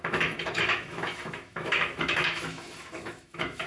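Bathtub drain stopper being unscrewed by hand from the drain, metal threads scraping and creaking in a run of short turning strokes.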